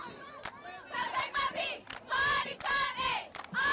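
A group of cheerleaders shouting a chant in unison, in short rhythmic phrases.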